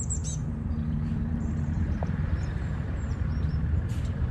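Engine of a vintage flat-front school bus running steadily as the bus drives by, a low, even hum.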